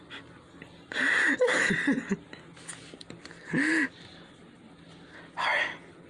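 A person laughing and gasping in short bursts after a joke's punchline: a longer wavering burst about half a second in, then brief breathy ones around the middle and near the end.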